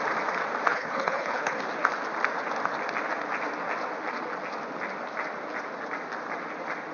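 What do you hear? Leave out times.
Audience applause.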